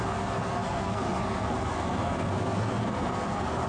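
Jeep Wrangler's engine running steadily at low speed as it crawls into a muddy water hole.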